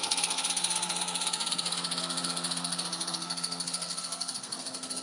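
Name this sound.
model steam locomotive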